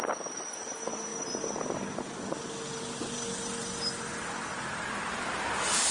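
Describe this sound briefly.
City street traffic heard from a driving car.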